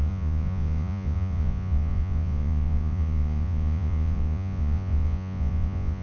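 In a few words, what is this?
car engine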